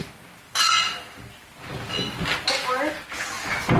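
Handling knocks while working in a metal jon boat: a click, then a loud ringing metallic clank about a second in. Lighter knocks follow, and a thump comes near the end.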